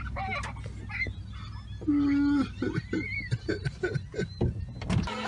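Gulls calling in short rising-and-falling cries over a car's steady low rumble, with a steady half-second hum about one and a half seconds in. A sharp click near the end cuts the sound off.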